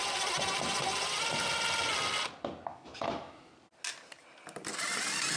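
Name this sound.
cordless drill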